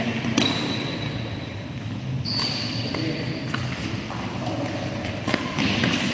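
Scattered light taps and knocks of badminton play on an indoor court, a few sharp ones spread through, over a steady low hum.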